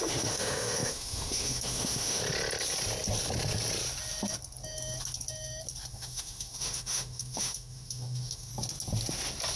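Snow crunching and scraping in short irregular bursts as a toy loader tractor's bucket is pushed into it by hand.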